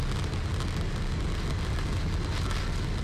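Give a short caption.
Loud, steady rumble of a Boeing 767-300(ER)'s General Electric CF6 turbofans at takeoff power, with rushing airflow, heard from inside the passenger cabin during takeoff.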